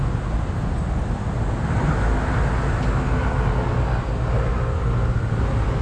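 Steady low rumble from riding a bicycle: wind on the camera microphone mixed with road traffic, with a faint pitched whine in the middle.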